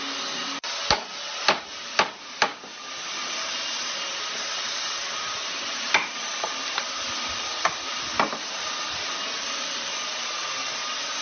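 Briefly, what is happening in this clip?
A hammer driving nails into a hardwood door frame.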